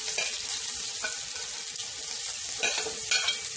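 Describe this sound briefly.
Chopped scallions, onion, celery and wiri wiri pepper sizzling as they drop into hot oil in a pan. Irregular sharp clicks throughout as a metal spoon scrapes and knocks against the cutting board and pan.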